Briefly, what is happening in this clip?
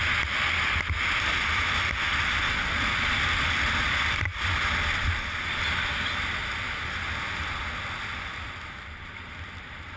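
Skis sliding and scraping down a snow slope.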